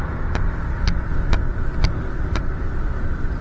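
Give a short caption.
Steady low wind and road rumble from riding a bicycle in traffic.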